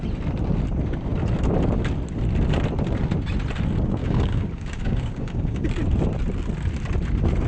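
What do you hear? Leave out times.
Wind buffeting a phone's microphone in a steady low rumble, with a few sharp clicks or knocks.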